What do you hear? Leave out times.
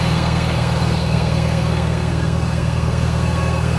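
Farmall 140 tractor's four-cylinder engine running steadily while it pulls a belly-mounted cultivator through the soil.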